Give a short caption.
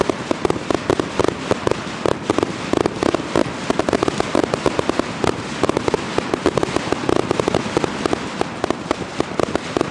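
Fireworks salute cakes firing as a finale barrage.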